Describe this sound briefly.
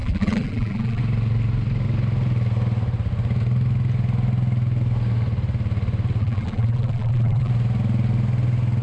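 ATV engine running with a steady drone.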